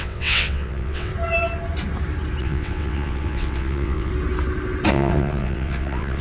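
Steady low rumble with light clicks and scuffs from a hand-held phone being carried while walking. About five seconds in there is a short, louder sound.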